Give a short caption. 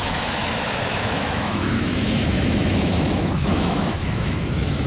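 Superconducting MRI magnet's liquid-helium cryostat failing in a rapid warm-up.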